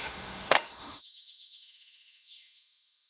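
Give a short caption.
Camera handling noise with small clicks over quiet outdoor background.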